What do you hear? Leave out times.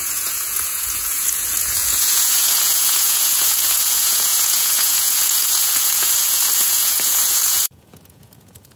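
Pork belly slices sizzling on a grill pan.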